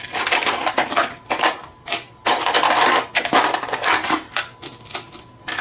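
Ice being tipped and pressed into a plastic container: an irregular run of clattering clicks and crunching crackles.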